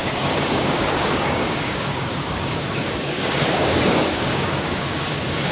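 Steady rush of wind and spray from a waterspout passing close by, with wind buffeting the microphone; it swells briefly about four seconds in.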